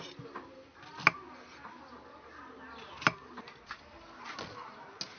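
A few sharp knocks of a knife striking a thick wooden chopping board while green fruit is cut into wedges, the loudest about one and three seconds in.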